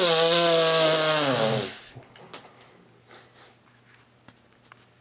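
A long, loud groan from a voice, held for about two seconds and sinking in pitch as it ends, followed by faint clicks and rustling.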